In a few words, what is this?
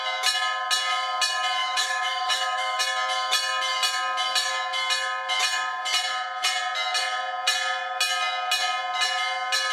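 bell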